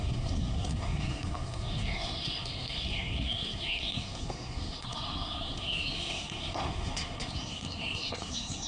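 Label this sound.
cooking fire handling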